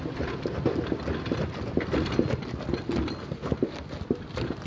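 Old boat trailer clattering and banging over the pavement as a pickup tows it past, with one wheel running on its bare rim; a truck engine hums underneath.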